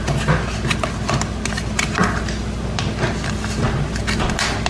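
Thin plastic inner flap of a pimento cheese tub being pried up around the rim with fingertips: scattered sharp plastic clicks and snaps, roughly one a second, the loudest about two seconds in and another strong one near the end.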